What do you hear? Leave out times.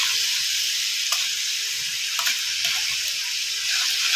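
Watery spice paste (masala) sizzling and bubbling in hot oil in a non-stick frying pan as it cooks down.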